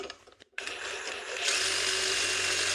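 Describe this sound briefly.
A few clicks and knocks of tools being handled.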